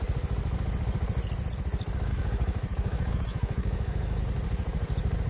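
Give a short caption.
Trials motorcycle engine running as it rides a rough dirt trail, heard from the onboard camera with a heavy, uneven low rumble. A thin, very high squeal comes and goes over it, wavering in pitch.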